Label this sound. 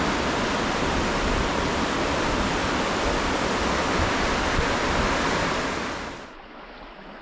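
noise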